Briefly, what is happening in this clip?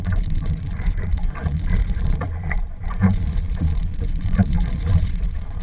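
Wind buffeting the microphone of a camera on a Laser sailing dinghy, a heavy uneven rumble, with water splashing against the hull and scattered knocks.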